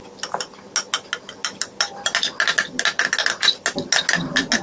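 A spoon scraping and clicking against a glass bowl as thick marinade is scraped out of it, a rapid run of light ticks that comes thickest in the middle.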